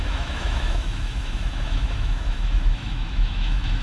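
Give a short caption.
Snowboard sliding and scraping over groomed snow with wind rushing over the action camera's microphone: a steady rumble and hiss.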